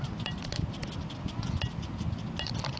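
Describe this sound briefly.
Impact lawn sprinklers ticking: about ten sharp, irregularly spaced clicks over a steady hiss of water spray.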